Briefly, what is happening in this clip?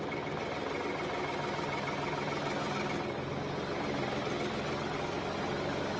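Engine of heavy farm machinery running steadily, a low, even drone that holds the same pitch throughout.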